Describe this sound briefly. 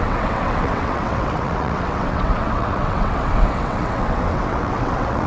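Steady road traffic noise.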